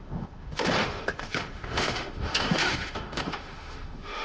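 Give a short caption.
Several sharp knocks and clanks, a few in quick succession, from steel bed rails being handled as scrap.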